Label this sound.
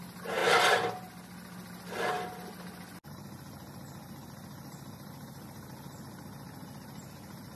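machine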